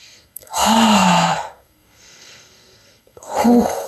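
A woman's long, breathy sigh with a falling pitch about a second in, a sigh of pleasure at the strong scent of the lemon soap she is smelling. A short voiced 'oh' comes near the end.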